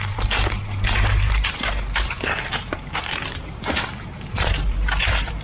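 Footsteps on a grit path: an irregular patter of short, crisp steps, a few a second, over an on-and-off low rumble.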